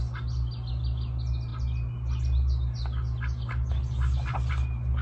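Small birds chirping, with many short high notes coming thick and fast, over a steady low rumble.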